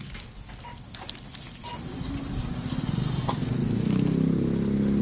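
Wind buffeting the phone's microphone, a low rumble that builds from about one and a half seconds in and is loudest near the end. A faint steady high tone comes in late.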